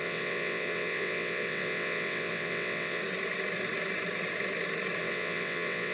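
Steady mechanical whirring and clatter of a film projector running, rising slightly at first and then holding level.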